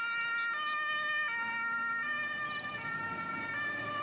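Two-tone siren of a German MAN turntable-ladder fire engine on an emergency run, alternating evenly between a high and a low note about every three-quarters of a second, over the low rumble of the passing truck.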